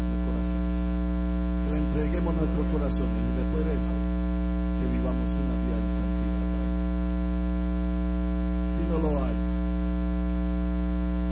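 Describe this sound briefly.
Steady electrical mains hum, a low buzz with many overtones.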